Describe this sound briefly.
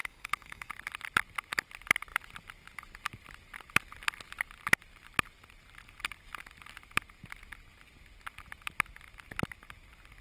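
Heavy rain.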